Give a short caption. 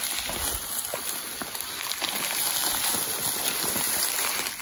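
Footsteps brushing through tall dry grass: steady rustling and crackling of stalks, with scattered light clicks and snaps.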